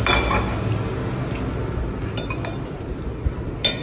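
Kitchen utensils clinking against dishware: one sharp clink just after the start, a few lighter clinks, and another sharp one near the end.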